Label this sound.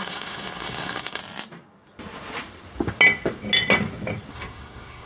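lathe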